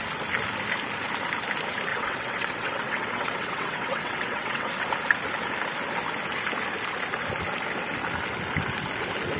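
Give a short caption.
Street ambience with road traffic.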